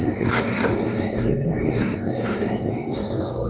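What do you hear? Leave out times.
A steady, high-pitched drone of tropical forest insects, with the low rustle and crunch of footsteps moving through dry leaf litter and undergrowth. A few sharp twig snaps come through.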